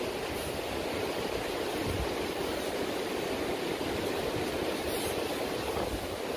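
Steady rush of ocean surf mixed with wind buffeting the microphone, with low irregular rumbles from the gusts.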